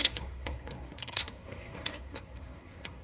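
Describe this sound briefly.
Scattered metallic clicks and light taps of a hand pick tool working among the camshaft and valvetrain of a 4.7-litre V8 cylinder head, prying a rocker arm out from under the camshaft.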